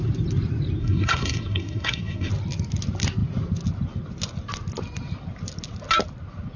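Fine nylon fishing net handled and pulled through the hands, crackling and rustling with scattered sharp clicks and two louder snaps, one about a second in and one near the end, over a low steady rumble that fades about halfway through.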